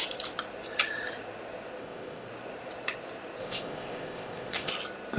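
Scissors snipping through paper card in short, irregular snips, several in the first second and a few more near the end.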